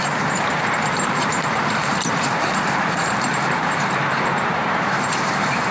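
Beagle playing with another dog: scattered light clicks over a steady hiss, with one sharper click a little past one and a half seconds in. No barking.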